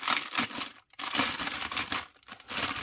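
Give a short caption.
Clear plastic bag crinkling and rustling as it is handled and opened, the small plastic bags of resin diamond-painting drills inside shifting against it. The crackle runs almost continuously.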